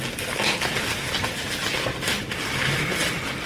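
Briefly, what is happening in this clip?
Plastic bubble wrap crinkling and rustling as hands unwrap a glass bottle from it, with sharp crackles.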